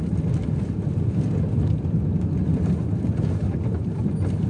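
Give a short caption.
Car driving along a forest track: a steady low rumble of engine and tyres, with a few faint knocks and rattles.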